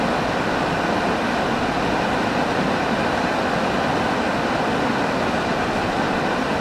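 Engine oil being filled through a hose into an engine's oil filler neck: a steady rushing hiss that starts suddenly and holds even.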